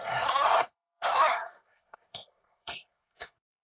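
Short bursts of audience cheering and applause that cut off abruptly, followed by a few scattered single hand claps.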